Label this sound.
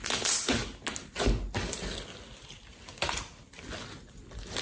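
slime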